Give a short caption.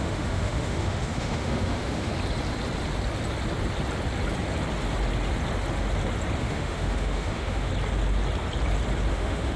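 Steady rain, with water trickling and splashing down a metal rain chain of flower-shaped cups hanging from the gutter.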